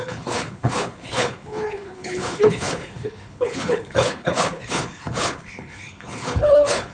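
Fingers twisting and scraping at the top of a glass wine bottle, trying to work it open by hand: a string of short, irregular rubbing scrapes, with a brief chuckle or murmured voice twice.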